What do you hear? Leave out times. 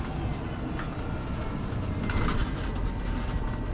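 Scania OmniLink city bus running, heard from inside: a steady engine drone with a whine that glides up and down as the bus changes speed, and scattered clicks and rattles.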